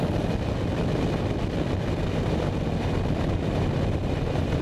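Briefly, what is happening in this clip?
BMW E39 M5's 4.9-litre V8 heard through an RP Motorsport custom exhaust.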